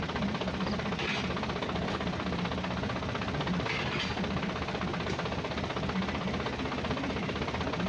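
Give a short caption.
Small truck's engine idling steadily. Sharp thuds sound as oil palm fruit bunches land in its metal cargo bed.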